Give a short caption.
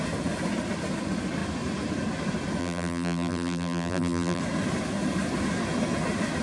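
Freight train cars rolling past: a steady, unbroken noise of steel wheels running on the rails.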